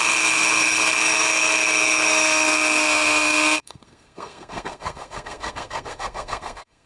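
Handheld rotary tool running steadily with a high whine as its bit cuts grooves into nitrile rubber, stopping abruptly about four seconds in. After a brief gap, a small file scrapes back and forth across the rubber grooves in rapid short strokes for a couple of seconds.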